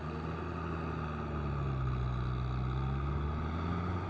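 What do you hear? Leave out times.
Kubota M6040SU tractor's diesel engine working under load while pulling a rotary tiller through wet paddy mud.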